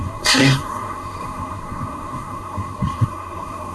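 A person sneezing once, a short loud burst about half a second in, over a faint steady whine in the recording.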